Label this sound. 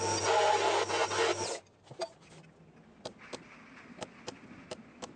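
workshop tools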